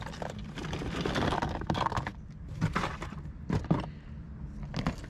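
Hands rummaging through a cardboard box of small loose items such as stones and jewelry: scattered clicks and knocks, with a stretch of rustling about one and a half seconds in.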